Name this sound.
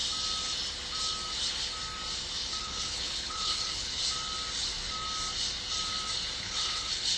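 backup alarm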